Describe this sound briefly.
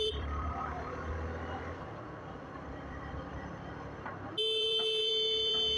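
Suzuki motorcycle riding along a street, its engine and wind making a steady low rumble.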